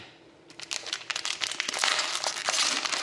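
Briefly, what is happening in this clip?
Wrapper of an Upper Deck Artifacts hockey card pack being torn open and crinkled as the cards are pulled out.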